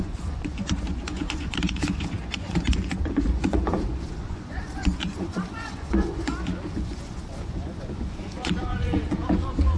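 Irregular sharp clicks and knocks, with voices talking in the background and a steady low rumble.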